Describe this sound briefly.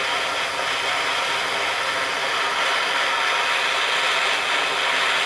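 Bernzomatic plumber's gas blowtorch burning with a steady hiss, its flame heating a copper pipe joint for silver soldering.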